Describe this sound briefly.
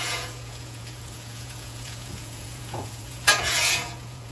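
Metal spatula scraping across the steel top of a Blackstone griddle, shoving chopped chicken and bacon onto a pile of tots, in about six short scrapes.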